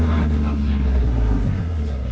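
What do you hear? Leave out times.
A car engine running close by.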